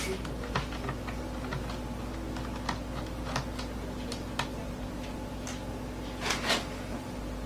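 Scattered light clicks and ticks of small screws and plastic parts being handled on a laptop's plastic bottom case, with a few brief louder scrapes at the start and near the end.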